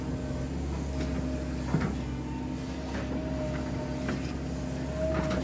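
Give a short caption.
Hydraulic excavator running steadily, heard from inside the cab.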